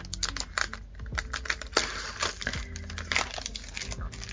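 A clear plastic sleeve and a paper envelope being handled and pressed flat, crinkling and rustling in a fast, uneven run of small clicks and crackles.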